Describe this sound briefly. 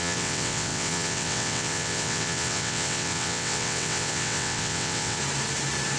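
Steady loud machinery noise of a rotary vacuum drum filter in a cane sugar mill: a constant low hum under an even hiss, with a thin steady high tone above.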